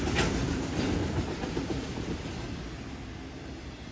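Freight train of autorack cars rolling past, a steady low rumble of wheels on rail with a few clicks, fading as the last cars move away.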